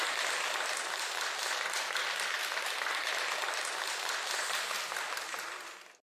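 Audience applauding steadily with dense clapping, fading out near the end.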